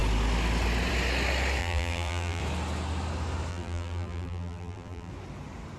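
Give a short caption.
A motor vehicle passes close by on the road.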